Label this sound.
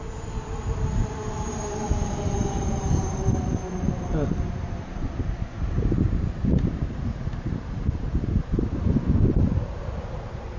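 lock gate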